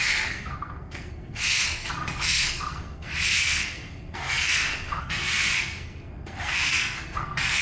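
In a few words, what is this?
squeegee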